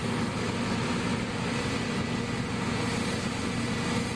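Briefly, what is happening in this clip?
New Holland CX8.70 combine harvester running steadily while cutting and threshing wheat.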